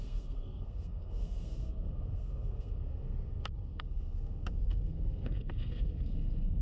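Car driving on a road, heard from inside the cabin: a steady low rumble of engine and tyre noise, with a few sharp clicks about halfway through.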